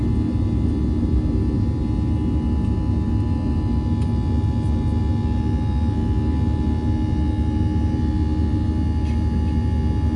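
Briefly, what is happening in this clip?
Boeing 737-700's CFM56-7B turbofan engines running at takeoff thrust, heard from the cabin over the wing, during the takeoff run, liftoff and initial climb. A steady, loud rumble with several steady high fan tones above it.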